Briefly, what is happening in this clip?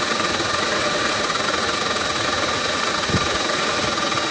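CNC milling machine's end mill cutting a clear plastic block, a steady whine of the spindle and cutter; this is a finishing pass cleaning up the rough cut.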